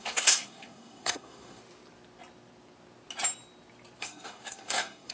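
Light clicks and taps of a thin metal shaft and wooden parts being handled as the shaft is pushed through a hole in a wooden frame and a wooden cam is fitted onto it: a few scattered ticks, then a quick run of them near the end.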